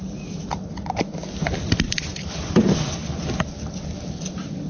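Light knocks and clicks of seasoning containers and a paper plate being handled on a cooler lid, the two sharpest about two and three seconds in.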